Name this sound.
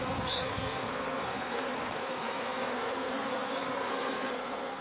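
honey bees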